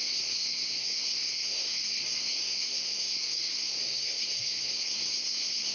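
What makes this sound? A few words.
cicada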